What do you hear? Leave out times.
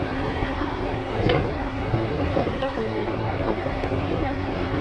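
Hitachi Zaxis 470 LCH excavator's diesel engine working under load with a steady whine.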